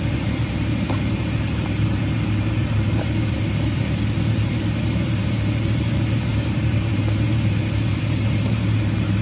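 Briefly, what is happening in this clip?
Boeing 777-300ER cabin noise heard from a passenger seat: its GE90 engines and airflow make a steady, loud rumble with a faint thin whine above it.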